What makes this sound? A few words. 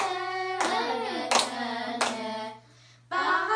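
children singing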